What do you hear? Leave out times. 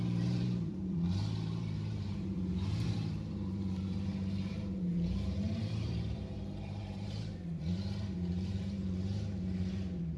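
Jeep Cherokee XJ's 4.0-litre straight-six engine revving up and down again and again as the vehicle crawls off-road under load, with occasional knocks and clatter.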